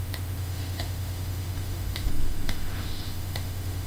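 Computer mouse clicks: a few scattered, faint sharp ticks over a steady low electrical hum, with a brief low bump a little over two seconds in.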